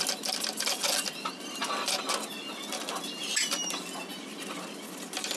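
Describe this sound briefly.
Small white cleaning sponge scrubbing caked dirt off a disc player's sheet-metal cover and plastic front panel: irregular rubbing and scraping strokes with occasional sharp taps, over a steady low hum.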